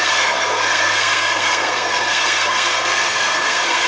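Handheld propane blowtorch burning with a steady, even hiss as its flame heats a steel nail.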